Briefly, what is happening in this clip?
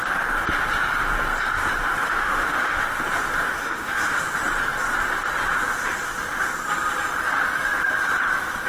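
Maxwell Waltzer in full run, heard from on board a spinning car: a steady rumbling clatter of the car and platform rolling over the ride's track, with scattered knocks, the sharpest late on.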